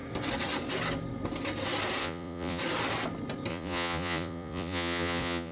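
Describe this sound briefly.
A peeled potato being grated on a metal grater.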